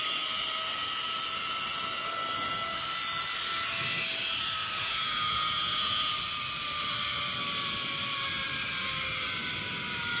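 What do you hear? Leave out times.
Zip line trolley pulleys running along the steel cable.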